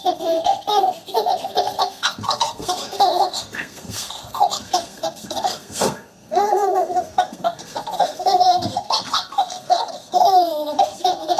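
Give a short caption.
A baby laughing hysterically in repeated bouts of high-pitched laughter.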